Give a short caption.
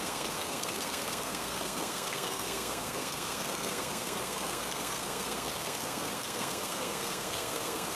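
Steady rain falling, an even hiss with fine scattered ticks of individual drops and a few slightly louder drops now and then.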